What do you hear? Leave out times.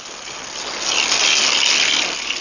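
A bunch of road cyclists passing close by.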